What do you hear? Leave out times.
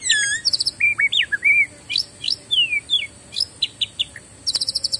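Forest birds singing: bursts of high chirps.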